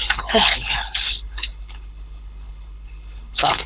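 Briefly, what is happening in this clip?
Handling noises on a craft table: scattered light clicks, taps and scrapes as a gelli printing plate is moved and set down on a cutting mat.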